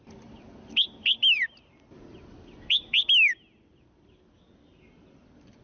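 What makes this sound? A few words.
bulbul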